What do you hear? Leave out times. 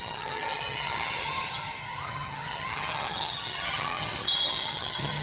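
Volleyball gym ambience between rallies: players' voices and calls.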